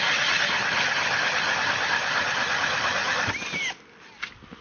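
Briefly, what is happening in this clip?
Cordless drill turning an ice auger that is grinding down through ice.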